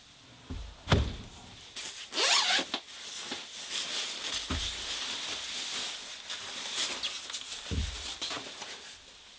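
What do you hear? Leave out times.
Several dull, low thumps at irregular spacing.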